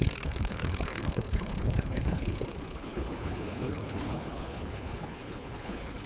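Wind buffeting the microphone with a gusty low rumble, over surf washing against shoreline rocks.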